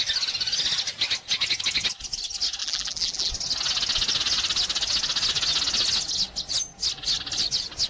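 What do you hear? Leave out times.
A flock of Eurasian tree sparrows chirping and chattering densely: a sparrow lure-call recording.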